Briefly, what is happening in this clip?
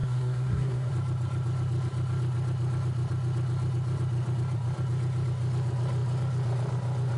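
BMW K1200LT's inline-four engine idling steadily.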